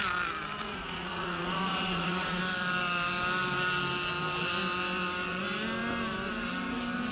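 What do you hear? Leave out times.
Several radio-controlled model racing boats running at speed on the water, their motors' pitch wavering and rising and falling as they race and turn.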